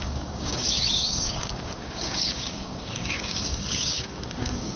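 Birds chirping in short high-pitched phrases about once a second over a steady outdoor background, with a few faint clicks.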